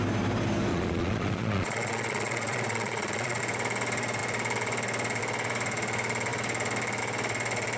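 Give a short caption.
Rubble tumbling out of a Liebherr R 964B excavator bucket into a steel dump-truck body, over a heavy engine rumble.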